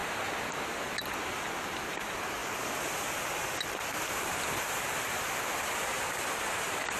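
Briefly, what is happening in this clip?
Waterfall rushing steadily down a rock face.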